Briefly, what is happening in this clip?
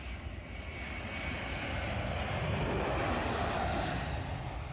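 Twin-engine jet airliner passing low on its landing approach.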